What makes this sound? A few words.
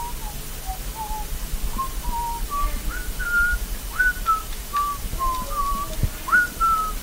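whistling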